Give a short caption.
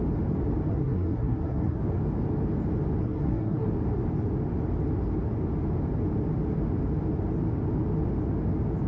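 Steady cabin noise of an Airbus A220-300 in flight: a constant low rush of airflow and its Pratt & Whitney PW1500G geared turbofan engines, heard from inside the cabin, holding an even level throughout.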